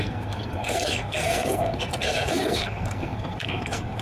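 Close-miked eating sounds: two stretches of wet sucking and slurping, about a second and two seconds in, with a few sharp mouth clicks and smacks around them.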